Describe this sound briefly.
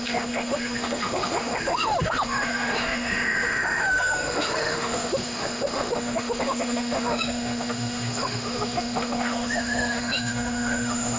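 A large flock of free-range chickens, hens and roosters together, clucking and calling over one another without a break, with a few longer drawn-out calls mixed in.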